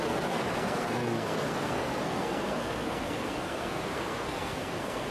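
Water of the Falls of Dochart rushing over rocky rapids: a steady, loud hiss of white water.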